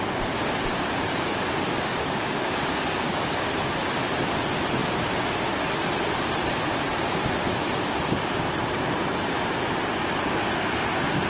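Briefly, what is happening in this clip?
Glacial meltwater river in full flood, its churning torrent rushing past the banks and bridge piers in a steady, unbroken rush of water.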